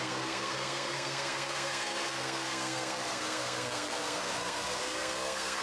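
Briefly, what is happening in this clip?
Supercharged engine of a pro stock four-wheel-drive pulling truck at full throttle under load.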